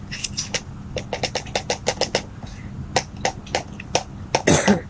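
Plastic clicks and taps from handling and adjusting a small smartphone tripod and mount fitted with a microphone and light, with a quick run of clicks and one louder knock near the end.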